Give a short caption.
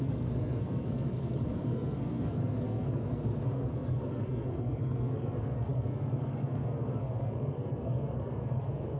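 Electric locomotive hauling a Mugunghwa passenger train past: a steady rumble of wheels on rail with a low hum.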